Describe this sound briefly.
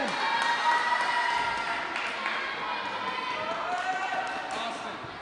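Voices of spectators calling out and talking in a large gym.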